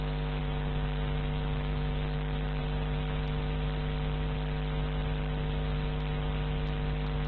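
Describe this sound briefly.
Steady electrical mains hum, a low drone with buzzing overtones and a hiss over it.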